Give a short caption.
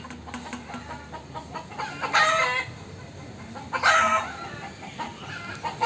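Chickens clucking in three short bouts.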